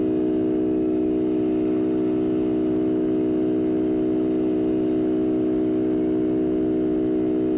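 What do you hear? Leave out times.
Small 50cc youth quad engine running at a steady, unchanging pitch, held at constant throttle.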